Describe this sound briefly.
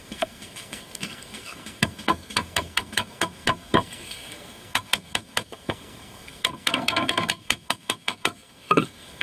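A wooden mallet knocking a peg into a joint of green bamboo poles.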